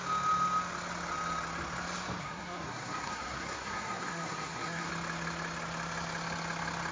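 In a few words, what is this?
garbage truck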